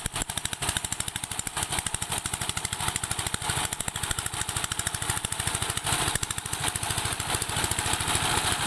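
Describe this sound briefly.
12 HP single-cylinder diesel engine of a two-wheel power tiller running steadily under load while churning through a flooded paddy field, with a fast, even chugging.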